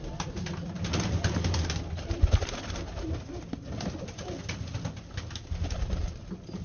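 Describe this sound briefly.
A loft full of satinette fancy pigeons cooing continuously, many birds at once.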